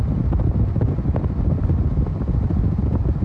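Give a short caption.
Steady low rumble of road and wind noise from a car pacing a moving train.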